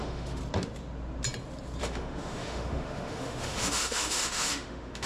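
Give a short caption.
Pizza-kitchen work sounds.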